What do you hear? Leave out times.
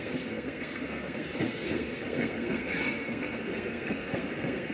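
Rail head treatment train of tank wagons rolling slowly through curved pointwork, its wheels squealing on and off in high thin tones. Clicks from the wheels and a low steady rumble run underneath.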